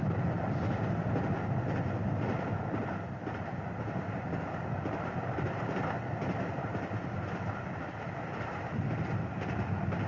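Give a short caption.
Passenger train running, heard from inside a carriage: a steady rumble with clattering wheels.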